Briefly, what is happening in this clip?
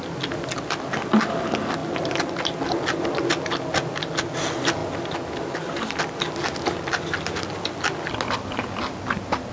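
Close-miked chewing and crunching of a crispy Korean chive pancake (buchujeon), with many short sharp clicks scattered through it.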